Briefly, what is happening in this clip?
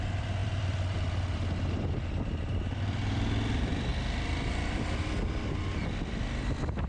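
KTM 890 Adventure's parallel-twin engine running steadily under way.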